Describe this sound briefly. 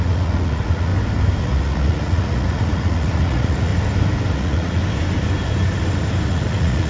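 Diesel engines of CSX freight locomotives running as the lead units approach and pass close below, a deep steady drone that grows louder throughout.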